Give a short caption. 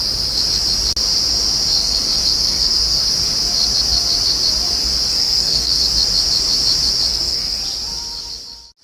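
Steady high-pitched chorus of forest insects, crickets or cicadas, with pulsing trills over a continuous buzz.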